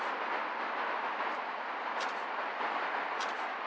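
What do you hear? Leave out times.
A locomotive-hauled train running past on the riverside tracks, heard from a distance in a steady wash of traffic noise.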